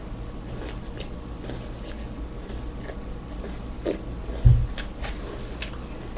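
Close-up chewing of a milk-dunked candy corn Oreo cookie, with scattered small wet clicks from the mouth. A single low thump about four and a half seconds in.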